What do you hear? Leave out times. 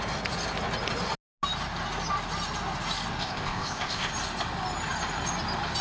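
Komatsu D31A crawler bulldozer's diesel engine running steadily under load as it pushes rock fill, with clatter from the tracks and stones.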